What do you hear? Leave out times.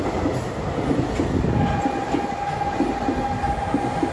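Freight train rolling past at close range: the wagons' wheels rumble and clatter over the rail joints, with thin, steady wheel squeal.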